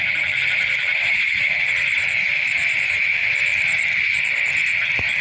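Dense, steady chorus of calling insects, with short trains of high, rapid chirps coming every second or so.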